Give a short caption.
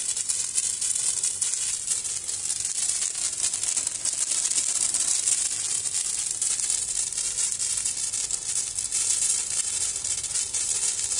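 Coronation T20 pencil-torch firework burning in the hand: a steady hissing spray of sparks with fine crackling all through.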